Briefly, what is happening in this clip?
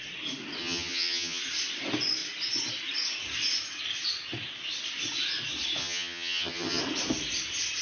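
Many caged budgerigars chirping and chattering at once, a dense, continuous warble of high chirps, with a few short knocks here and there.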